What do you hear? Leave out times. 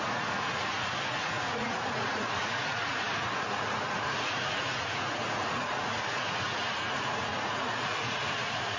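PET bottle washing machine running, its water jets spraying into upturned bottles with a loud, steady hiss.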